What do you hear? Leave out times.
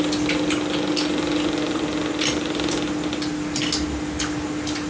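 Spoons clinking and scraping against bowls, with slurping and eating noises over soup, as short sharp clicks scattered irregularly. A steady low hum runs underneath.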